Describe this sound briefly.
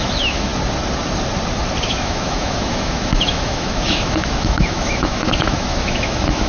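Short, high bird chirps come singly and in little clusters through the whole stretch, over a steady background hiss.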